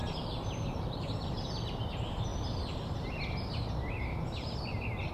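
Small birds chirping faintly, many short quick calls one after another, over a steady low background noise.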